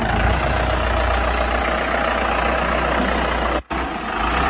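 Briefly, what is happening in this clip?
Mahindra 585 DI XP Plus tractor's four-cylinder diesel engine running steadily as the tractor drives with a super seeder lifted on its rear hitch.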